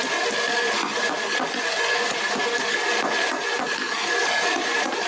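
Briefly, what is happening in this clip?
Many quick, light hand-hammer taps on a steel knife blade resting on a small steel anvil block, irregular in spacing. Under them a machine hum holds two steady tones.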